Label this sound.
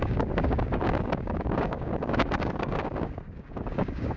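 wind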